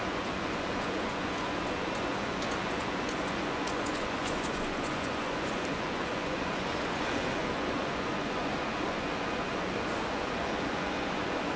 Frankfurt (Main) Hauptbahnhof, Gleiszugang - Gleizugang
This recording, second in the series of recordings during the 'Corona Crisis', starts with a coughing that became a new meaning. The microphone walks into the great hall and rests close to the platform 8. Again there is rather nothing audible which is at that spot remarkable. It is friday at noon, normally the hall is full of people that are hurrying from one platform to another. Here sometimes you hear people running, but not very many...